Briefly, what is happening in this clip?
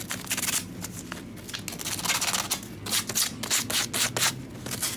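Sandpaper rubbed by hand along the cut edge of a metal bar in rapid back-and-forth strokes, clearing off leftover metal slivers after cutting.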